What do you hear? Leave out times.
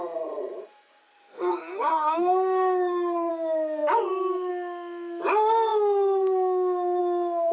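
Two basset hounds howling, one long drawn-out howl after another, each sliding down in pitch and holding, with short breaks between them. They howl along with a city warning siren being tested.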